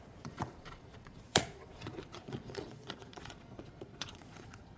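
Small plastic clicks and rattles as a car's A-pillar tweeter trim cover is pulled off by hand and handled, with one sharper click about one and a half seconds in.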